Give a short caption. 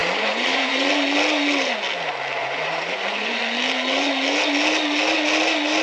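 High-powered countertop blender liquidising sliced pandan leaves and water. It is loud.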